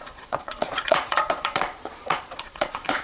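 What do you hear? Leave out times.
Hand tools clicking and clinking against metal engine parts as they are worked and handled: irregular sharp knocks, a few with a short ring.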